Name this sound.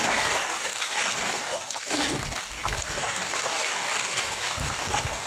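water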